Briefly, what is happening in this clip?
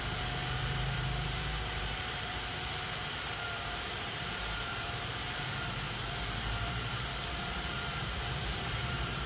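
Electric drill spinning an engine valve against its seat in the cylinder head with abrasive lapping compound thinned with a little oil, the fine lapping stage that smooths the seat so the valve seals. A steady whine over an even hiss.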